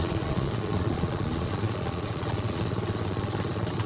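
A motorcycle engine running steadily at low speed, an even low hum.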